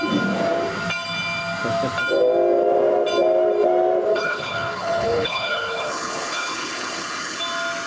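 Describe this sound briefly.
Steam locomotive 3716, a 2-8-0, giving off a steady whine and hiss with a regular beat.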